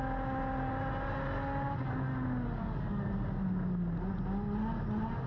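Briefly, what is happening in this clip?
Dirt-track race car's engine heard from inside the cockpit, running hard at racing speed. Its pitch climbs on the straights and drops off into each turn, over and over as the car laps.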